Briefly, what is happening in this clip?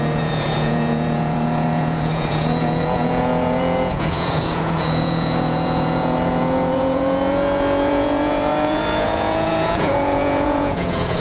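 Ginetta G50 GT4 race car's 3.5-litre Ford V6 engine heard from inside the cockpit under hard running.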